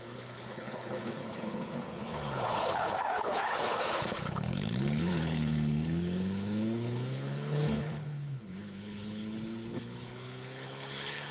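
SEAT rally car braking into a corner with its engine revs falling, its tyres scrabbling through dust at the road edge, then accelerating hard away with rising revs and an upshift about eight and a half seconds in.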